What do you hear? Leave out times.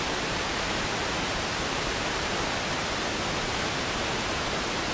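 Steady, even hiss with nothing else audible over it.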